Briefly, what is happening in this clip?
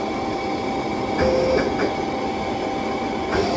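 Roland BN-20 wide-format inkjet printer running a test print with its newly installed printhead: a steady mechanical whir of the carriage and paper feed with a constant tone.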